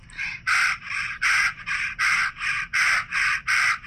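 A person panting rapidly through the open mouth with the tongue stuck out, the 'dog pant' breathwork exercise, a breath of fire through the back of the throat. The breaths come in an even rhythm of about three a second, alternating louder and softer, starting about half a second in.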